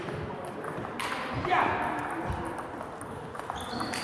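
Table tennis ball being struck by bats and bouncing on the table during a rally, a series of short, sharp clicks, with voices in the hall.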